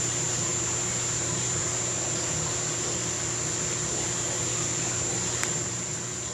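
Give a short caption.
Underwater treadmill running: a steady machine hum with a constant high-pitched whine over it, unchanging throughout.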